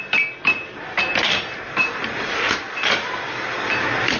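Air hockey game: plastic mallets strike the puck and the puck clacks off the table's rails, about ten sharp knocks at uneven intervals.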